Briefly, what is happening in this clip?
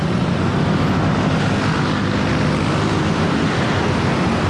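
Traffic on a busy city road.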